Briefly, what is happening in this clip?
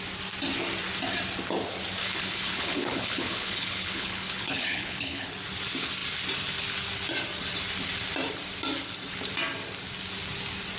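Shrimp and chopped aromatics sizzling in oil in an aluminium wok, with a steady frying hiss.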